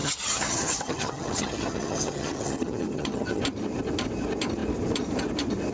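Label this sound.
steam locomotive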